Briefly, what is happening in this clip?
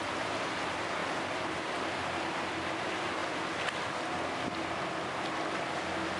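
Motor water taxi under way: a steady engine hum beneath the rush and splash of its wake water along the hull.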